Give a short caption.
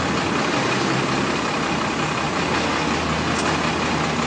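Steady outdoor background noise with vehicle rumble.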